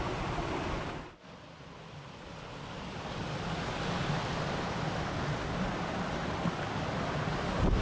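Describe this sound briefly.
Small mountain waterfall and cascades pouring into clear rock pools: a steady rush of falling water.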